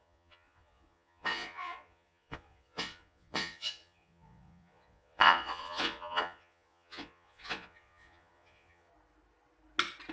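Metal ladle knocking and scraping against the metal inner pot of a rice cooker while stirring cooked rice: a string of sharp clinks and scrapes, the loudest cluster about halfway through.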